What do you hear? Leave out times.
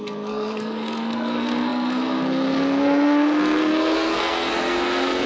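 Corvette C6 Z06 V8 heard from inside the car, lapping a track. The engine goes quiet off the throttle while slowing for a tight corner.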